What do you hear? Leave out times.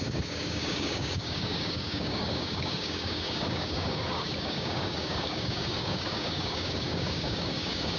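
Steady road noise from a moving vehicle in traffic, with wind fluttering on the microphone.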